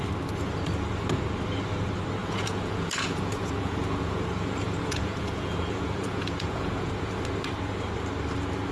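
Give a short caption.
Small clicks, taps and scrapes, scattered and irregular, as a Huawei Mate 10 lite's plastic and metal parts are handled and pried during a teardown, over a low steady hum.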